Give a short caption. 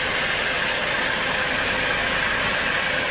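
Band sawmill running and cutting lengthwise through a teak log: a steady, even whirring hiss of the blade in the wood, with the machine's drive running under it.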